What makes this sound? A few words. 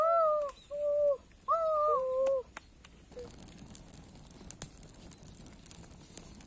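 voice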